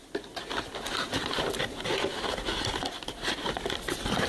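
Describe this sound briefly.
Cardboard packaging insert being handled as a webcam and its cable are worked out of it: irregular rustling, scraping and small knocks of card and plastic.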